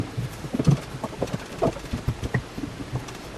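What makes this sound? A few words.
handling noise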